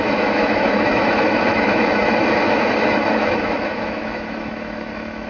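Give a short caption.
Joying Android car head unit playing through the car's speakers on a dead FM frequency.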